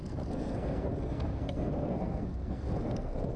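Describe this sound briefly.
Wind rushing over an action camera's microphone during a fast downhill mountain-bike run, with scattered sharp knocks and rattles from riding over rough ground.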